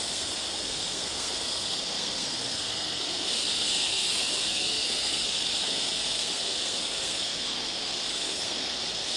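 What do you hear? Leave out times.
Creek water running over rock, under a loud, steady, high-pitched chorus of cicadas.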